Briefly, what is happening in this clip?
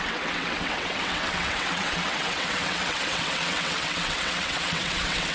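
Water running along a concrete irrigation channel and gushing from a pipe outlet into a concrete tank.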